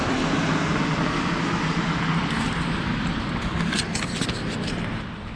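A motor vehicle running steadily, a constant rumble with a low hum, starting abruptly just after the start; a few sharp clicks about three and a half seconds in.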